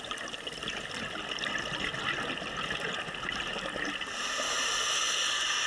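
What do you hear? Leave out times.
Scuba regulator breathing recorded underwater.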